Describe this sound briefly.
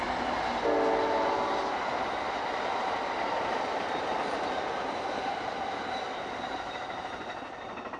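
Amtrak passenger train led by Siemens Charger diesel locomotives passing close by at speed, a loud steady rush of wheels and engines.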